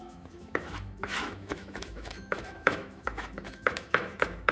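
Chef's knife chopping garlic on a plastic cutting board: a run of uneven, quick knocks of the blade against the board, a few a second.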